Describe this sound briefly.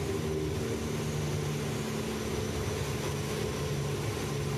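Cabin sound of a Beech 76 Duchess light twin on final approach: its two four-cylinder Lycoming piston engines and the airflow run steadily under a constant wash of noise, with the engine tones shifting in pitch now and then.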